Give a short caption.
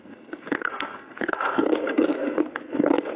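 Close-miked chewing and wet mouth sounds of someone eating soft cream cake.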